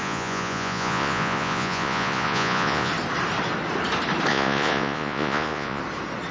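Steady mechanical rumble and hiss of a fumigation sprayer spraying through a hose into a shipping container's door gap, with a brief louder clatter about four and a half seconds in.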